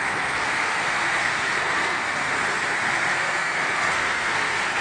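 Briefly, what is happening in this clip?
Heavy hail and rain pouring down in a hailstorm, a loud, dense, steady hiss.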